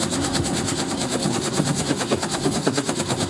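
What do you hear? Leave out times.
Robinson R44 helicopter running on the ground with its rotors turning: a rapid, steady chop of the main rotor blades over the even hum of its piston engine.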